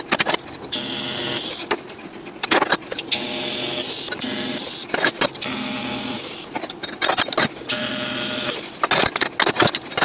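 TIG welding arc on stainless steel exhaust tubing: a steady electrical buzz in several short stretches as the welds are laid, broken by sharp clicks.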